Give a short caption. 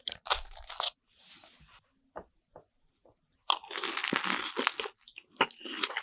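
Close-miked crunching and chewing of deep-fried bread sandwiches, with crisp bites and wet chewing clicks.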